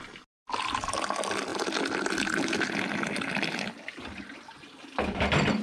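Tea pouring in a steady stream from a metal teapot into a glass, rising slightly in pitch, then easing off. Near the end comes a short, louder thump.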